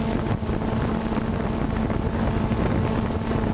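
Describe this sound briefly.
Quadcopter drone's motors and propellers humming steadily, mixed with wind noise on the microphone.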